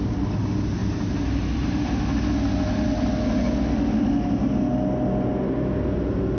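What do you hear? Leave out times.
Small municipal street-sweeper vehicle running close by.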